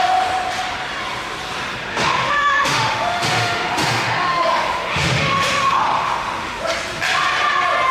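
Ice hockey play in an indoor rink: sharp knocks of puck and sticks against the boards and ice several times, the loudest near the end, with indistinct shouting from players and spectators.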